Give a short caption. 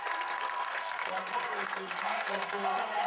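Football crowd cheering, shouting and clapping after a big play.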